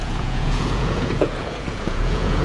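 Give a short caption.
Hummer H3 SUV crawling over a rocky creek bed.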